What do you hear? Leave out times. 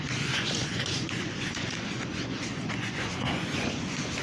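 Whiteboard eraser rubbed back and forth across a whiteboard, wiping off marker writing in a series of short scratchy strokes.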